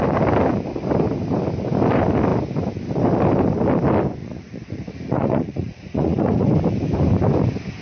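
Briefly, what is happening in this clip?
Strong storm wind blowing in irregular gusts and buffeting the microphone, with the leaves of the trees thrashing.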